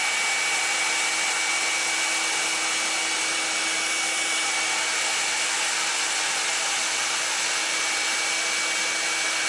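Revlon One-Step Hair Dryer and Volumizer, an oval-barrel hot-air brush, running steadily on its lowest setting: a constant rush of air with a steady high whine.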